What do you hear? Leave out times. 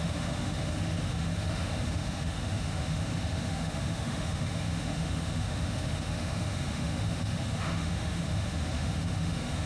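Steady low drone of commercial kitchen machinery, with a few faint steady whines above it.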